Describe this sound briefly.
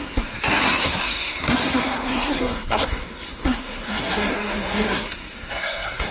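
Mountain bike ridden fast down a dry dirt trail, heard from a bike-mounted camera: loud wind on the microphone over tyre rumble and rattling.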